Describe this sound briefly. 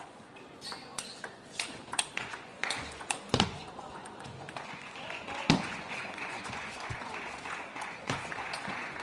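Table tennis rallies: the celluloid ball clicking off the players' bats and bouncing on the table in quick, irregular series of sharp clicks.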